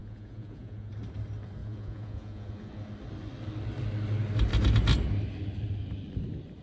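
Poma high-speed quad chairlift riding over a tower's sheaves: a steady low rumble from the haul rope swells to a loud rattling clatter of quick clicks about four and a half seconds in, then fades away.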